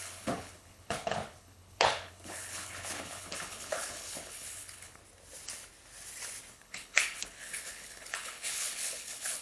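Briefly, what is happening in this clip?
Cardboard box flaps and plastic packaging being handled while a box is unpacked.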